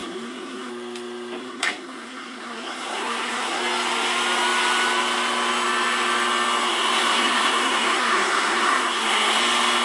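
A handheld heat gun switched on with a click about one and a half seconds in, its fan spinning up with a short rising whine into a steady blowing hiss. A faint steady hum sits underneath.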